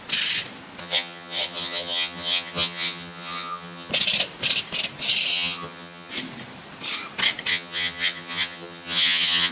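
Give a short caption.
Charcoal stick scratching across drawing paper in quick, short strokes. The strokes come in bunches of several at a time, with brief pauses between the bunches.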